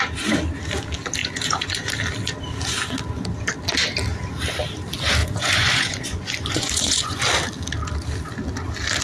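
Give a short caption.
Dog chewing a crunchy treat.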